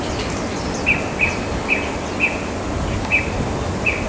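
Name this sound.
bird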